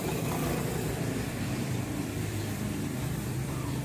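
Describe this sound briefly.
A steady low engine hum without breaks.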